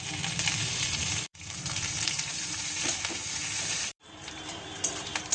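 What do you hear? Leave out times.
Dried red chilli, chopped aromatics, green chillies and bay leaf sizzling in hot oil in a steel kadai, the frying of a spice tempering.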